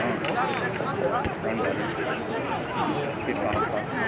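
Indistinct voices of sideline spectators talking and calling out, overlapping, with three short sharp knocks.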